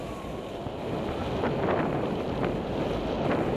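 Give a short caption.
Skis sliding and scraping over wet, slushy spring snow, with wind rushing over a helmet-mounted camera's microphone. The rush swells and eases.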